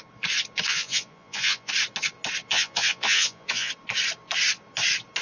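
A foam sponge rubbed quickly back and forth over paper and layered tissue, working in paint in short strokes, about three a second.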